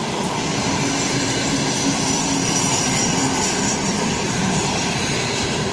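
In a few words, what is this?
freight train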